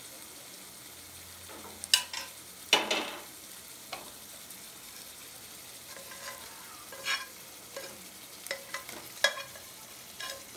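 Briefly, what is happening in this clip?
A metal spatula makes irregular clinks and scrapes against an aluminium pot and a frying pan as fried potatoes are tipped in and stirred through the curry. Under it runs a steady, low sizzle of food cooking in the pot.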